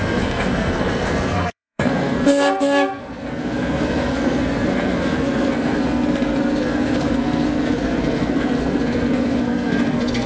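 Diesel locomotive sound, broken by a brief cut-out about one and a half seconds in. Right after it comes a short two-part horn blast, then the Class 08 diesel shunter's English Electric six-cylinder engine running steadily as the locomotive moves off.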